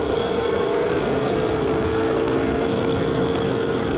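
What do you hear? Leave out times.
Motorcycle engine running steadily at riding speed, heard from a camera mounted on the bike, with wind and tyre noise on a gravel road.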